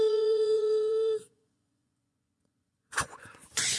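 A buzzer sounding one steady, unwavering tone that cuts off sharply about one and a half seconds in, followed near the end by a sudden burst of noise.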